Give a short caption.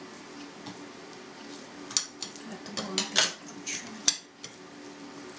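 A kitchen knife cutting raw pork on a cutting board, with scattered sharp knocks and clinks of the knife and dishes against the board and table, over a low steady hum.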